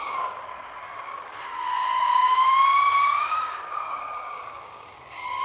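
Electric skateboard motors whining, the pitch rising and falling with the board's speed as the rider accelerates and slows for turns, over the noise of the wheels on asphalt.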